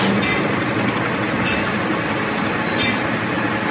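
Metal lathe running with a twist drill in the tailstock chuck boring into the centre of a spinning metal workpiece: steady machining noise with a few sharp clicks.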